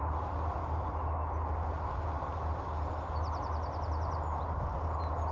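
Steady rushing outdoor noise with a low rumble, as of wind on the microphone. In the middle a bird gives a short rapid trill of about ten notes, and a few faint chirps follow near the end.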